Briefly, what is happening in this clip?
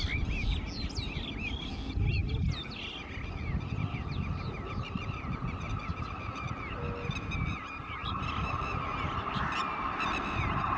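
Many birds chirping and calling in quick, short notes.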